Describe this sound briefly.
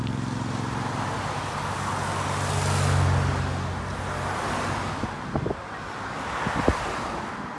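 Race convoy vehicles passing one after another on a country road.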